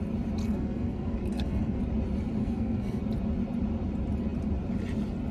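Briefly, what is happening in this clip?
Steady low hum of a vehicle running while parked, heard inside the cabin, with faint wet clicks and smacks of someone biting and chewing a burrito.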